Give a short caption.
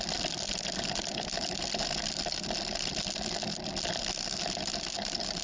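Steady travel noise from a camera fixed to the handlebars of a vehicle riding a gravel forest track: a constant rattle and rush of tyres on gravel with a steady mid-pitched hum.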